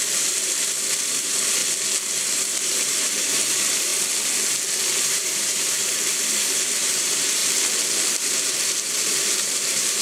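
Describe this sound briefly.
Chicken pieces and sausages frying on a hot cast-iron griddle plate over a gas flame: a steady sizzling hiss of fat spitting on the metal.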